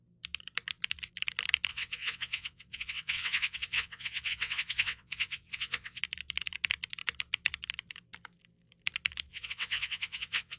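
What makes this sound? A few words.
mechanical keyboard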